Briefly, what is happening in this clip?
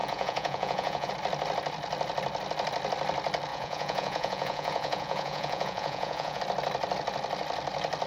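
Mercedes 340FB sewing machine running steadily at speed while stitching a decorative pattern stitch.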